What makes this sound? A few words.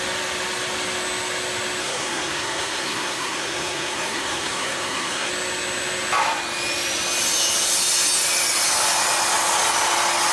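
miter saw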